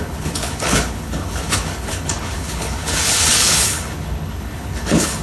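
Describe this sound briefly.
A taped cardboard shipping box being opened: the packing tape is cut and the flaps are pulled open.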